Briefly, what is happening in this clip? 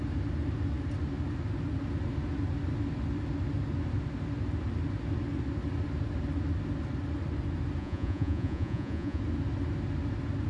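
Lab flow hood's blower fan running, a loud, steady, low rushing hum that doesn't change.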